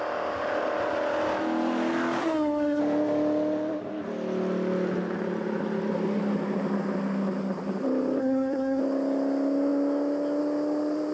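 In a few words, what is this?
race car engine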